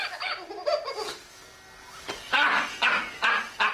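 A man laughing hard. A quick run of 'ha-ha' laughs trails off about half a second in, and after a short pause comes a second fit of loud bursts of laughter.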